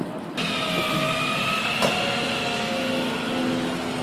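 A large truck's engine running steadily, with a high whine over it that drifts slightly lower; a single sharp click about two seconds in.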